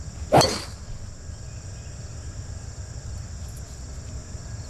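Golf driver striking a ball off the tee: one sharp crack about half a second in, with a brief ring after it.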